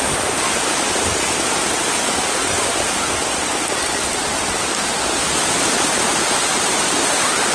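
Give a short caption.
Surf washing steadily onto a sandy beach, an even rushing of breaking waves.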